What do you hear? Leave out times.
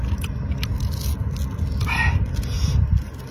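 Close-miked eating sounds of a person biting and sucking the roe out of cooked starfish arms: wet mouth clicks and smacks.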